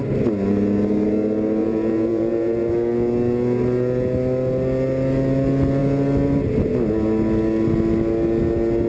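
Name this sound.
race car engine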